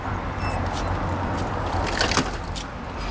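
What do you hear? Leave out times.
Road traffic noise with passing cars, a steady rumbling hiss with a few sharp clicks.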